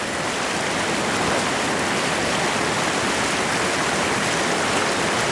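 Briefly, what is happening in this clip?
Whitewater river rapids rushing.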